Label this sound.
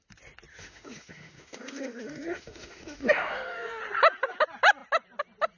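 dog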